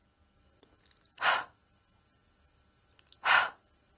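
A woman makes the /h/ letter sound twice, about two seconds apart. Each is a short, voiceless, breathy puff of air.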